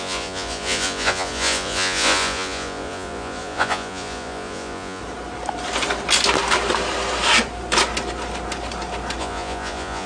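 Inkjet printer running as it prints a page, with a steady thin whine. Irregular knocks and rustles from the phone being handled and carried sound over it, loudest about five and a half to seven and a half seconds in.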